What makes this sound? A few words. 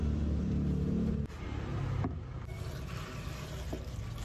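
water tap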